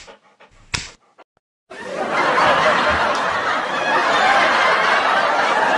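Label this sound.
dog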